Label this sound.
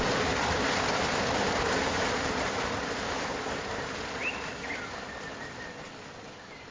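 rushing noise, birds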